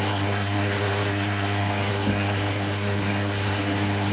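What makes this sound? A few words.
machine hum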